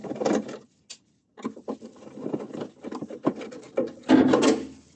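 Screwdriver and gloved hands clicking and rattling against a Mk1 VW Rabbit Convertible's trunk lock and lid metal as its Phillips screws are undone and the lock is worked loose. There is a louder metallic rattle about four seconds in, as the lock assembly is pulled out.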